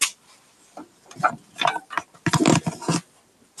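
A few faint, scattered clicks and light knocks of handling in a small room, with a short cluster of slightly louder knocks about two and a half seconds in.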